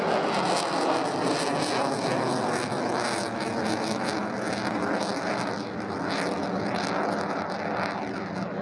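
A Eurofighter Typhoon's twin EJ200 jet engines roaring as it flies overhead, a loud, steady roar with a ragged crackle in the upper range.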